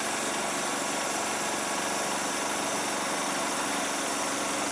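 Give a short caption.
Small gasoline engine of a portable band sawmill running steadily, driving the band blade as it cuts a squared timber into 2x boards.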